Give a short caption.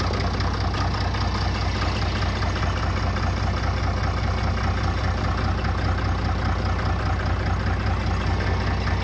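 Case 930CK tractor engine idling steadily.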